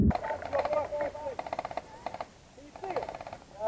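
Short bursts of airsoft rifle fire in the distance, a rapid ticking of about twenty shots a second, with faint shouting voices. A brief loud low thump of handling noise on the microphone at the very start.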